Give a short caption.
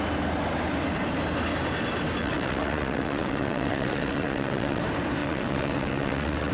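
Double-stack intermodal container freight train rolling past at speed: a steady, loud rolling noise of the cars' steel wheels on the rails.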